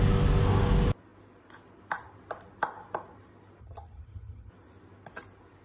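A steady background hum and hiss that cuts off abruptly just over half a second in. Then a steel spoon clinks and scrapes against a steel bowl as boiled potatoes are mixed, with about eight light, irregularly spaced clicks.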